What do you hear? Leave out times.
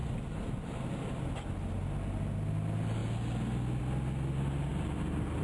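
A 1997 Geo Metro's small engine running steadily while driving, heard from inside the cabin, with tyres hissing on wet pavement.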